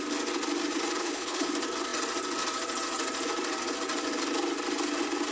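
2M112 Komunar bench drill press, used as a milling machine, running with an end mill cutting a metal workpiece: a steady motor and spindle hum with the fast, even chatter of the cutter.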